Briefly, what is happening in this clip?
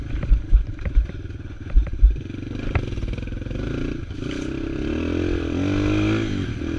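Yamaha TT-R230 dirt bike's single-cylinder four-stroke engine running under load, its pitch rising and falling again and again with the throttle. Frequent clattering thuds from the bike come through over it.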